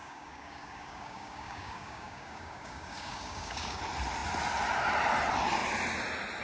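Cars passing on a rain-wet asphalt road: tyre and engine noise swells to its loudest about four and a half to five and a half seconds in, then fades as the traffic goes by.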